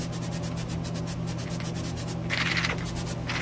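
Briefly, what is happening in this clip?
Aerosol can of Plasti Dip rubber coating spraying a light tack coat in short hissing bursts, about seven spread across the span.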